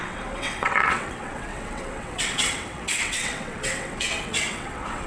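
Tableware clinking: a quick run of about seven sharp clinks in the second half, over a steady background din.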